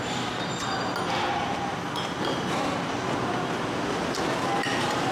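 A metal spoon and dishes clinking a few times over a steady background hum, with the sharpest, ringing clink near the end.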